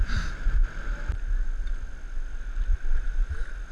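Wind buffeting a kayak-mounted action camera's microphone in gusts, over the wash of choppy sea slopping around the kayak.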